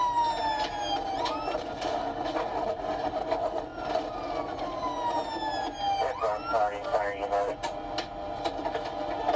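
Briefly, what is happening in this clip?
Police car siren wailing through a pursuit.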